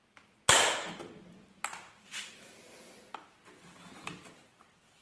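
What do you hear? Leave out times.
Plastic casing of an external hard drive enclosure cracking and snapping as a screwdriver pries its factory-clipped halves apart: a series of sharp cracks.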